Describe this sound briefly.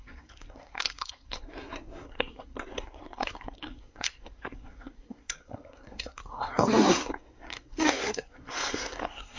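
Close-miked eating: a person biting and chewing food, with crunchy clicks throughout.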